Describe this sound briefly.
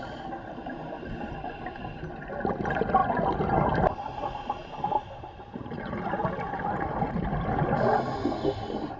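Scuba diver breathing through a regulator underwater: a hissing inhale.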